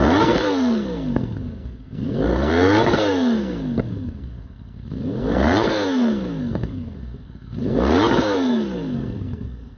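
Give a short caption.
Yamaha R1's crossplane inline-four engine free-revving through Akrapovic carbon mufflers.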